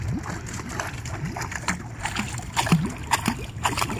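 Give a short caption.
Large foam bubble-head popper fly being stripped hard across the lake surface, chugging and splashing in irregular pops.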